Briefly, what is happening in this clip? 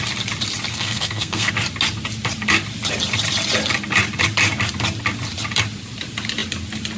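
Wooden spatula scraping and tapping against a metal frying pan in quick, irregular clicks as minced garlic is stirred in a little oil, with a light sizzle underneath.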